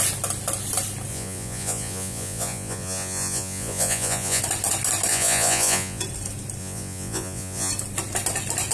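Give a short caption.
Metal balloon whisk beating and scraping around a glass bowl, working flour and cocoa into a génoise batter.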